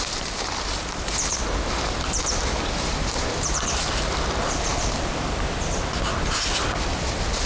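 Rubber-booted footsteps scuffing on concrete and dry undergrowth, with scattered knocks and rustles over a steady outdoor hiss. A few short high bird chirps come about one, two and three and a half seconds in.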